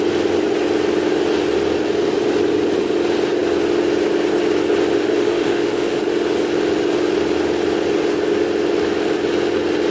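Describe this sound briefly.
Simulated tank engine sound from the speaker of a 1/16-scale RC tank's sound unit as the model tanks drive, a steady engine drone.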